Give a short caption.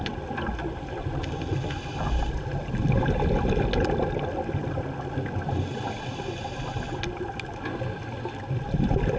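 Scuba diver's regulator breathing heard underwater.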